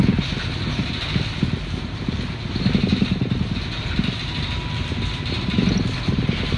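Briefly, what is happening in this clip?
Inside an MBTA RTS transit bus under way: the diesel engine and road noise make a steady low rumble, broken by frequent irregular knocks and rattles from the bus body.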